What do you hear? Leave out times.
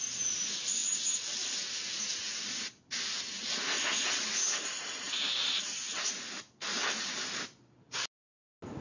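Compressed air blowing through an air nozzle to dry a small-engine fuel tank.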